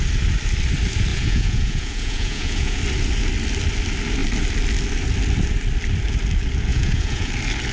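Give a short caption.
Drift trikes rolling fast downhill, their hard plastic-sleeved rear wheels scraping and sliding on asphalt, under heavy wind rumble on the camera's microphone.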